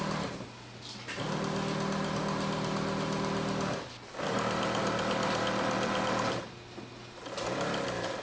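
Industrial sewing machine stitching umbrella fabric in four short runs of one to a few seconds each, stopping briefly between them. The last run speeds up and slows down, and a low steady motor hum carries on through the pauses.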